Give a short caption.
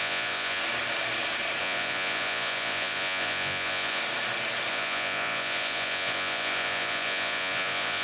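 Steady hum of the test rig's servo-hydraulic loading system running, with several fixed tones.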